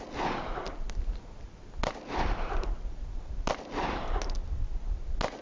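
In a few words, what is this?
pistol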